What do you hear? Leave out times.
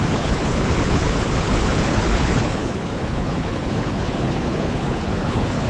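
Fast whitewater of a creek in high flow, rushing steadily just below the bridge, with a waterfall upstream.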